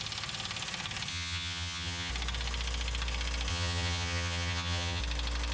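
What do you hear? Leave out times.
Air impact wrench hammering continuously as it drives a wheel bearing press tool's screw to push a seized wheel bearing out of a side-by-side's hub.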